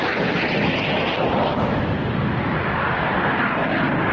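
Jet of an Aermacchi MB-339 trainer making a low solo pass, a continuous loud turbojet roar. A high hiss in the roar fades about one and a half seconds in, leaving a lower rumble.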